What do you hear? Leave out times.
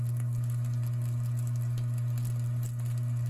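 Rice balls frying in perilla oil over low heat, a steady crackling sizzle from the pan. A steady low hum runs underneath, and a few sharp clicks are heard.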